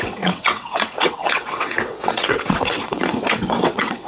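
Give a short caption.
Two people eating pani puri close to the microphone: crisp puri shells crunching as they are bitten, with wet chewing, in an irregular run of crunches.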